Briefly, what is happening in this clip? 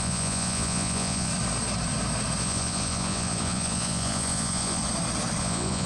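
Medical helicopter running at takeoff power: a steady rotor beat with a constant high turbine whine.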